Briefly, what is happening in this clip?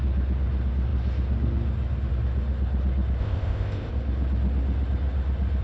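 Norfolk Southern diesel-electric freight locomotive running as it approaches, a steady low engine drone with a fine pulsing throb.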